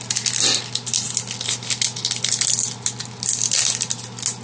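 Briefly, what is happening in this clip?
Foil wrapper of a Magic.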